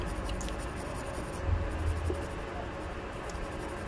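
Graphite pencil scratching faintly on sketchbook paper as it shades.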